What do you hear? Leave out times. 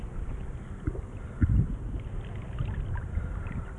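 River water lapping and splashing right at the microphone, with wind on the microphone rumbling underneath and small scattered ticks of droplets.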